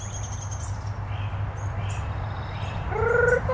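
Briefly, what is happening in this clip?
Birds chirping in the background.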